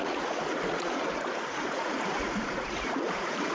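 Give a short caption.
Shallow river rushing steadily over a rocky riffle.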